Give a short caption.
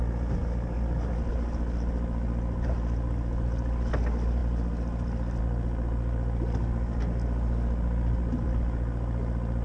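A fishing boat's engine running steadily with a deep, even hum.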